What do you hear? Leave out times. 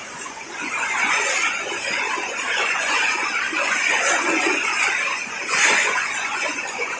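Heavy rain pouring steadily with a dense hiss.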